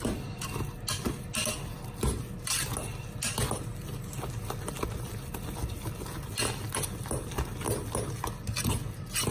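Metal potato masher pressing boiled potatoes in an enamel-lined pot, with irregular clicks and knocks of the masher against the pot, coming in clusters.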